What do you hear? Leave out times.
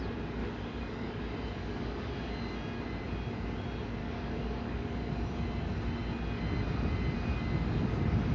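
Boeing 737 MAX 8's CFM LEAP-1B jet engines running at taxi power.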